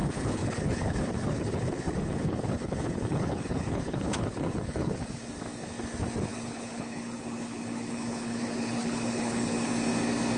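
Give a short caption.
Condensing unit running: the condenser fan's airflow rushes over the microphone along with the compressor.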